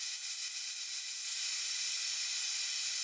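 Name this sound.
power hammer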